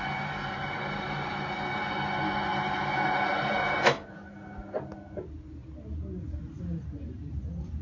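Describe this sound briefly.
An electric motor running steadily and slowly growing louder.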